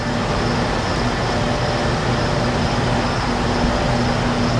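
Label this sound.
machine hum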